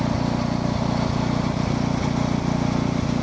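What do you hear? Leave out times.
Orange leaf-cutting machine running steadily together with a large floor fan during indigo leaf sorting: an even, unbroken machine drone with a low hum that does not change.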